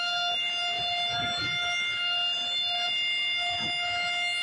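Truck-mounted DJ sound system blaring a loud, shrill, steady siren-like tone at one unchanging pitch, its lowest note cutting in and out.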